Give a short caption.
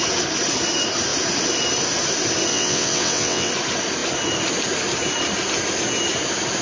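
Serrated steel striker scraping along a magnesium rod in repeated short strokes, shaving off magnesium powder to be used as tinder for lighting a fire.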